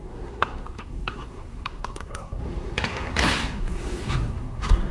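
A 4 mm Allen key clicking against the barrel screws of an ATA Arms ASR rifle: about eight small metallic ticks in the first two and a half seconds. A short scraping rustle follows about three seconds in as the rifle is handled.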